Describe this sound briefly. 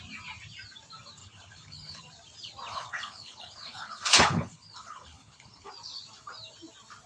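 Birds chirping on and off.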